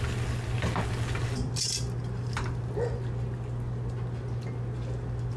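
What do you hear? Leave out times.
Pork bulgogi and vegetables sizzling in a stainless steel wok, with a wooden spatula knocking and scraping against the pan now and then as it is stirred.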